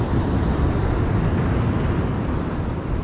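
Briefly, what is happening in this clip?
Heavy surf washing over a boulder shore in a big swell, with wind buffeting the microphone.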